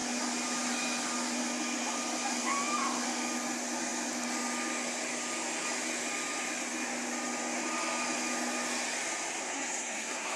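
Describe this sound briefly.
Corded electric leaf blower running, a steady rushing whine as it blows powder snow off a car.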